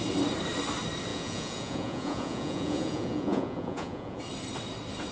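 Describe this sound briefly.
Queensland Rail suburban train's wheels squealing on curved track: a steady, high-pitched squeal of several held tones over the rumble of the train. It is loud enough that passengers on the platforms put their fingers in their ears.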